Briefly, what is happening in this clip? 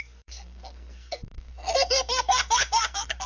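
A run of recorded laughter clips spliced one after another, several different voices laughing in quick bursts.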